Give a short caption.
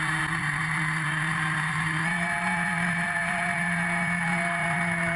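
Electric motor and propeller of a Multiplex FunCub model plane whining at a steady high pitch, heard from a camera on the plane with air rushing past.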